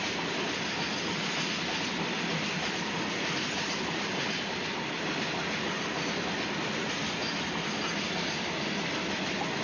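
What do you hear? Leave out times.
A long rake of loaded BCNHL covered freight wagons passes at speed, a steady rushing rumble with wheels clattering over the rail joints.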